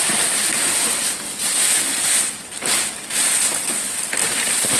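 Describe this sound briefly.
Rustling and crinkling of gift packaging being handled and torn at.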